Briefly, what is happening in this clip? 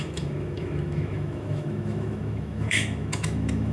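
A screwdriver voltage tester and a plastic wall switch being handled. There are faint taps.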